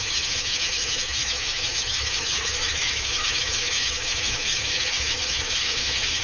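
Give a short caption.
Onions and freshly added chopped tomatoes sizzling in ghee in the base of a pressure cooker: an even, steady hiss with a faint low rumble underneath.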